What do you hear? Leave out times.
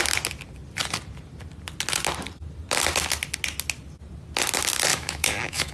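Hardened glossy top coat on lightweight air-dry clay cracking and crinkling as the clay is squeezed and torn apart by hand.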